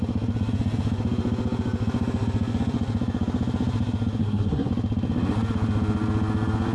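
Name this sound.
motorcycle engine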